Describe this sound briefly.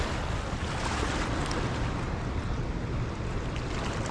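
Floodwater rushing over a spillway, a steady churning white-water wash, with wind buffeting the microphone.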